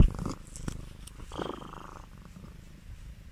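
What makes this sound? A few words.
cat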